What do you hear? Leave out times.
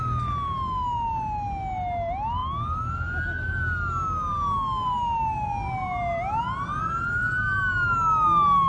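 Malaysian police car siren wailing.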